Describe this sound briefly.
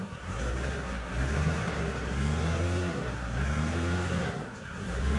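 Land Rover Discovery TD5's five-cylinder turbodiesel running steadily.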